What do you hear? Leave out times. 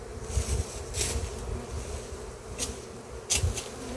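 Italian honeybees buzzing steadily in a dense mass around and over a hive box. Several short sharp clicks and bursts of low rumble break in over the buzzing.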